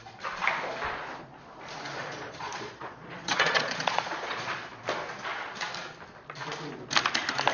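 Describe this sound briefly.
Repeated sharp clicks and clacks of long-backgammon checkers and dice being moved and dropped on the board, with voices talking in the background.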